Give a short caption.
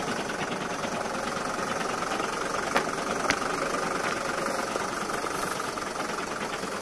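BR Standard Class 7 'Britannia' steam locomotive 70000 working in the distance, its exhaust beats coming as a fast even chuffing that fades away as it pulls off.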